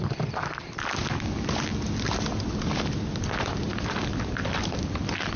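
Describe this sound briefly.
Footsteps crunching on a loose, rocky gravel trail, a person and a dog walking.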